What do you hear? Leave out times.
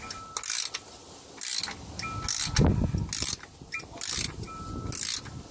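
A ratchet on an extension and cup-style oil filter wrench unscrewing a tight oil filter housing cap.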